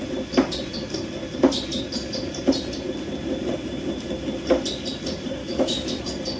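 Small birds chirping in quick, high, falling notes, with a soft knock about once a second and a faint steady hum underneath.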